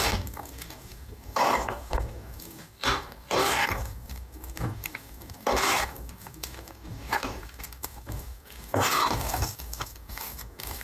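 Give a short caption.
Metal spatula stirring thickening rava kichadi (semolina with vegetables) in a steel pan.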